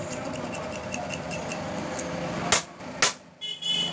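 Two sharp metal knocks about half a second apart, as the parts of a pressure cooker whistle and a small screwdriver are handled, followed by a brief high ringing. Before them comes faint light ticking over a steady background hum.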